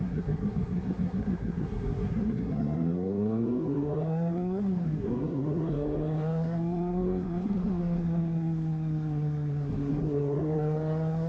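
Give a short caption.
Sport motorcycle engine heard from the rider's seat, pulling away from low revs and climbing in pitch through several gear changes, each rise dropping back at the shift.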